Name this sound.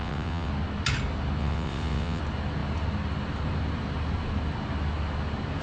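packaging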